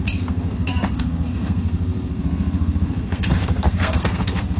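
Kittens scampering and tussling on a cloth-covered mattress: soft paw patter and scratching on the fabric, with a couple of sharper knocks after about three and a half seconds, over a steady low hum.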